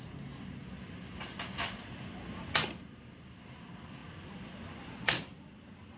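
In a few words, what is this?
sledgehammer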